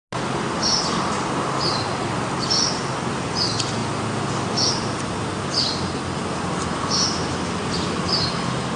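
A small bird chirping over and over, about once a second, alternating a higher and a lower note, over a steady low background hum. The sound cuts in just after the start.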